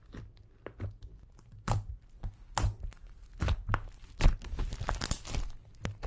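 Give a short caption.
Hands squishing, folding and stretching a large lump of slime mixed with glitter and makeup, making irregular sticky pops and crackles.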